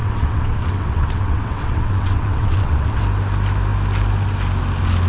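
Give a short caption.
A large engine idling with a steady low hum.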